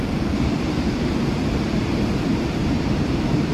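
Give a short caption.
Steady running noise of a Korail Line 3 subway train (set 395, IGBT-inverter electric multiple unit) heard from inside the passenger car: a continuous rumble of wheels on rail and running gear while the train is under way.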